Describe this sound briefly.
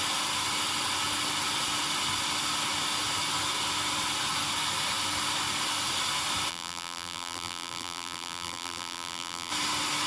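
Automatic light pole welding machine running.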